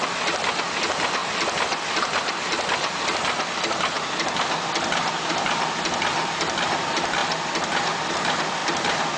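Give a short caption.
Small sheet-fed offset printing press running at speed, a steady fast mechanical clatter of its rollers and sheet-handling grippers as paper feeds through.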